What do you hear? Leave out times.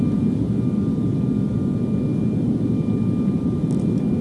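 Cabin noise of an Embraer 195 jet on final approach and landing: a steady rumble of its GE CF34 turbofans and the airflow.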